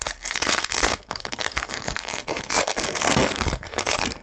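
Foil wrapper of a baseball-card pack crinkling and crackling as it is handled, in bursts that are loudest about a second in and again a little past three seconds.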